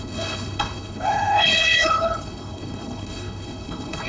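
House cats meowing for food: a long drawn-out meow about a second in and another starting near the end.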